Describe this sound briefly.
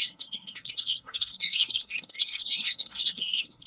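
Several caged finches singing and twittering in a dense, rapid, high-pitched jumble.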